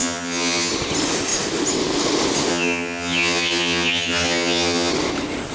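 Footsteps and rustling as someone pushes through long grass and scrub, with a few short bird chirps about two and a half to three and a half seconds in and a single sharp click a little later.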